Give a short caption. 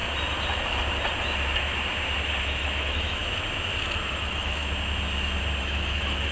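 Heavy diesel machinery running steadily: a Caterpillar 385 hydraulic excavator working as it digs and loads a Caterpillar haul truck. It is a deep, even rumble with a hiss above it.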